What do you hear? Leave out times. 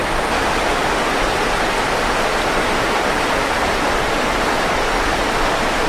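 Steady rush of a small river running over a stony bed.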